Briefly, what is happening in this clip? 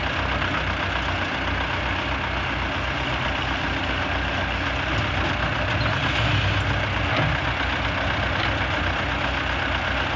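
Diesel engines of YuMZ EO-2621 tractor excavator-loaders running steadily while the hydraulic backhoe and front loader work.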